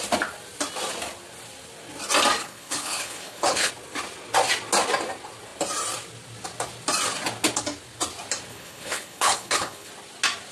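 Metal spoon scraping and knocking irregularly against a steel kadai as mutton is stirred, over a light sizzle from the frying pieces.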